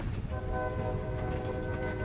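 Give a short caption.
Freight train of boxcars rolling past, a steady rumble with wheels clicking over rail joints.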